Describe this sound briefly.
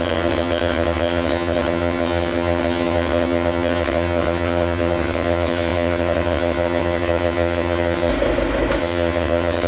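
Forklift engine running steadily.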